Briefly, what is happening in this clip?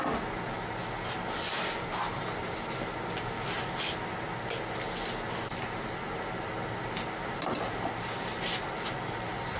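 Wooden panels and a tape measure being handled on a workbench: scattered knocks and light clatters.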